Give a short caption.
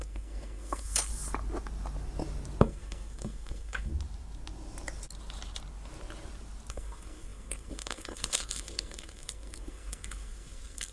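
Close-miked chewing and wet mouth sounds of someone eating soft chiffon cake with whipped cream and sipping a blended iced drink, full of small irregular clicks, over a low steady hum.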